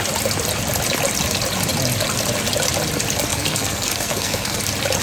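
Water pouring steadily from a hose outlet into a koi pond, splashing and trickling on the surface.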